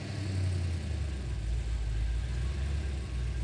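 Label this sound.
car engine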